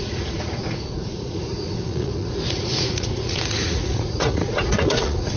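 A few sharp clicks and knocks in the second half as a car's glovebox is unlatched and its door swung open, over a faint low background hum.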